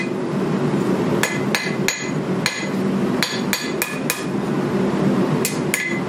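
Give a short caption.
Hand hammer forging a hot 1095 steel knife blade on an anvil.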